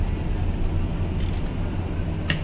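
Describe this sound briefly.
An eggshell is tapped and cracked open with a spoon over a glass bowl, giving a few faint clicks.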